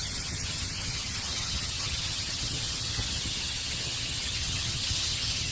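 Steady hiss over a low hum, unchanging throughout: the running background noise of a paint shop.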